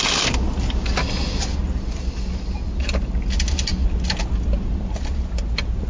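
A brief rustle at the start, then scattered soft clicks and taps of a paper fast-food cup, its plastic lid and straw being handled as a drink is sipped through the straw, over a steady low rumble inside a car.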